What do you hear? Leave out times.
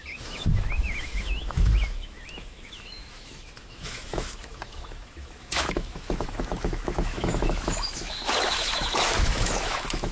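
A hooked walleye splashing and thrashing beside a kayak and in the landing net as it is landed.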